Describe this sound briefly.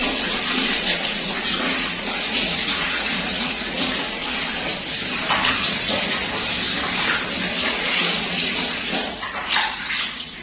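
Tap water pouring steadily from a wall faucet, splashing over a baby monkey and into a plastic basin of water below. The splashing turns more uneven.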